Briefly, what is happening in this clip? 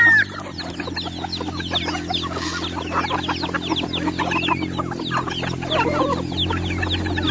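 Backyard chickens clucking.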